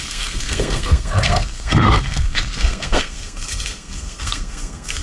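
A mini shar pei's paws padding and rustling over dry fallen leaves, picked up close from its back, with scattered small crackles and one louder rustle about one and a half seconds in.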